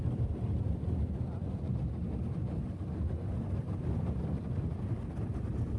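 Small motorboat under way, its bow breaking through thin sea ice: a loud, steady low rumble of the motor and the hull crunching through the ice.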